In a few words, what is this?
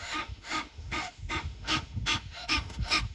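duck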